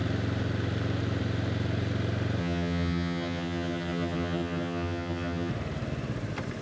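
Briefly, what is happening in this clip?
Honda CB500X parallel-twin motorcycle engine running steadily while riding, over a steady rush of wind.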